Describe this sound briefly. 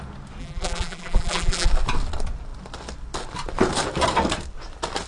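Rusty steel front-end body panels of a classic Mini clanking and scraping as they are lifted, shifted and set down.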